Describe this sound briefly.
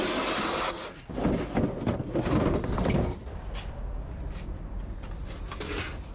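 Junk being handled and shifted.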